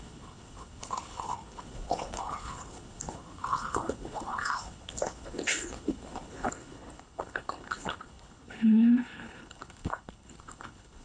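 A macaron being bitten and chewed close to the microphone: soft, scattered mouth clicks and wet smacks of a chewy, dense macaron. A short burst of voice about eight and a half seconds in.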